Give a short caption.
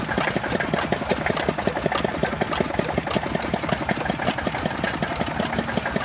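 Old stationary engines running steadily with fast, even firing beats.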